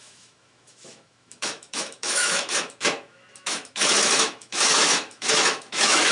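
Cordless drill driving a screw through a galvanized metal pipe strap into an OSB wall, run in a series of short bursts starting about one and a half seconds in and getting louder toward the end.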